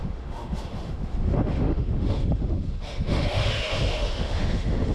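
Wind buffeting the microphone, with a Team Corally Asuga XLR 6S electric RC buggy driving on grass. Its motor whine and tyre noise come in louder about three seconds in, as it passes close.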